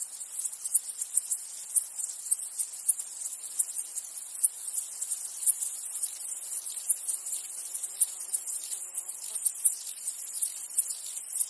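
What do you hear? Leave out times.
Steady, dense chorus of chirping insects, very high-pitched and rapidly pulsing.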